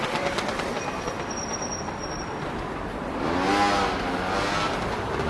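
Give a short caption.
City street traffic: cars and other motor vehicles driving past over a cobbled road, their tyres and engines making a continuous rumble.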